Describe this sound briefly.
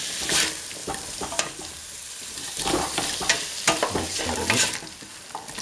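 Spatula stirring and scraping chunks of ash gourd (winter melon) with tomatoes against the bottom of a hot stainless steel pan over a steady frying sizzle.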